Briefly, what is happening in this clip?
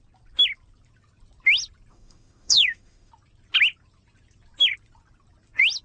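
Galo-de-campina (red-cowled cardinal) singing.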